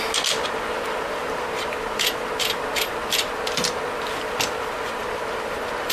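About ten faint, scattered small clicks and taps as the gas cylinder lock is handled and threaded onto the muzzle end of an M1 Garand's barrel.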